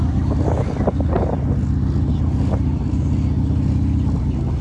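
Harley-Davidson motorcycle's V-twin engine running steadily while riding at low speed.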